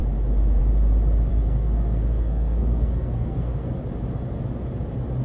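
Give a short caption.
Steady engine and tyre rumble of a car cruising on the road, heard from inside the cabin, with a deep hum that swells and eases a few times.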